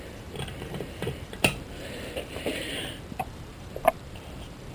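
A few faint, scattered metal clicks and light knocks as a breaker bar and socket are worked on the cylinder head bolts, the sharpest about one and a half seconds in.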